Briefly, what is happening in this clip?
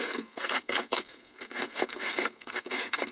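Utility knife cutting through a cooker-hood filter mat on cardboard.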